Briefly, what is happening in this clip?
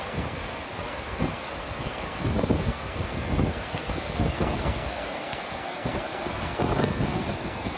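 Wind buffeting the microphone in irregular gusts over a steady rush of water from hot-spring runoff spilling down a mineral terrace into a river.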